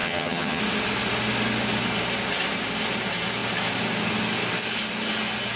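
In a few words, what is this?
table saw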